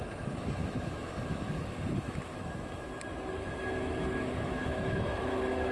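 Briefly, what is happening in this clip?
Airbus A330's jet engines running as it moves along a wet runway: a steady rushing noise that grows louder.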